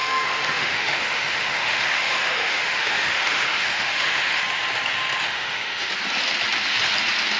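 Model IEP passenger train running along the layout: a steady rushing of wheels on rail and motor noise, with a low hum coming in about six and a half seconds in.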